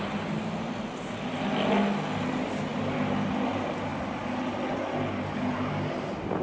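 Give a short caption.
Propeller-driven piston engines of a formation led by an Avro Lancaster bomber droning overhead, several steady low hums overlapping.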